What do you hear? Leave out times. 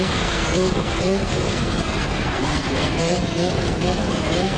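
A Yamaha YZ125 single-cylinder two-stroke dirt bike engine.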